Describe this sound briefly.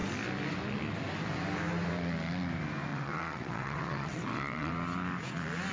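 Several motocross bikes racing past on a dirt track, their engines overlapping and revving up and down as the riders accelerate and shift through a corner.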